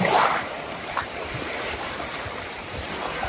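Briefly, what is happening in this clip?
Waves washing onto a beach, a steady rush of surf mixed with wind.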